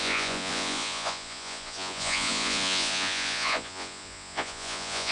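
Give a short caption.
Footsteps and rustling through dry leaf litter and undergrowth, with scattered sharp snaps and knocks.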